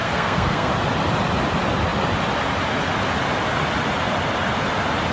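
Gullfoss, a large two-tiered waterfall, giving off a steady, unbroken rush of falling and churning water.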